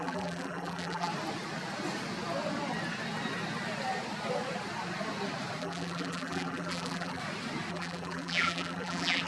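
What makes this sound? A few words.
background voices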